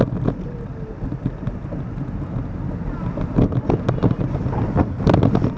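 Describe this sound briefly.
Wind buffeting the microphone of a camera moving along a roadside pavement, over the steady sound of passing road traffic, with frequent short knocks.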